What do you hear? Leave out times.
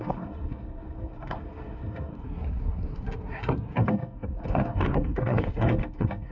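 Water slapping against a plastic fishing kayak, with a low steady rush of wind and water.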